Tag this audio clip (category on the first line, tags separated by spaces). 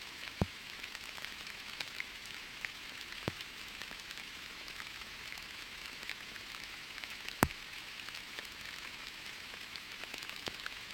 Soundscapes > Nature
sound-installation natural-soundscape nature artistic-intervention alice-holt-forest weather-data modified-soundscape raspberry-pi soundscape data-to-sound field-recording Dendrophone phenological-recording